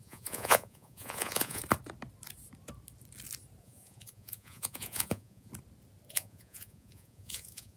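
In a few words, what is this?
binder pages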